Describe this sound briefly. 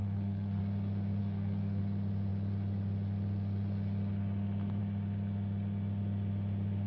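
Gyrocopter's engine and propeller running steadily in flight, heard from inside the cockpit as a loud, even low hum with a rush of airflow noise over it.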